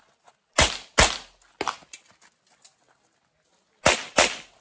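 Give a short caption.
Handgun fired in quick pairs and strings while shooting an IPSC course of fire: about two dozen sharp shots.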